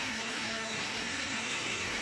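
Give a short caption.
Horizontal hydraulic carton baler running in a baling plant: a loud, steady machine noise with a low hum underneath, unchanging throughout.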